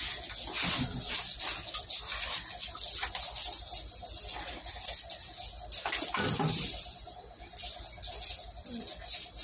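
A big black and white tegu lizard struggling on a concrete floor while it is held: a run of scratches and scuffs from its claws and body on the concrete, with one louder scuffle about six and a half seconds in.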